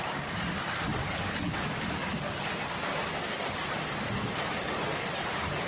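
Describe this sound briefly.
Hailstorm: hailstones and heavy rain pelting down in a dense, steady hiss, peppered with many sharp clicks and taps of ice striking hard surfaces and the water of a swimming pool.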